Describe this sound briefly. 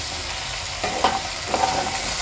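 Cubes of giant taro (mankochu) sizzling steadily as they fry in oil in a non-stick kadai.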